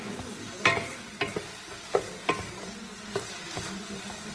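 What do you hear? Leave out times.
Tomatoes and seasoning sizzling in a pan as they are stirred.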